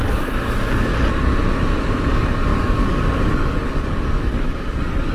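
KTM 390 Adventure's single-cylinder engine running steadily while riding, mixed with a steady rush of wind on the microphone.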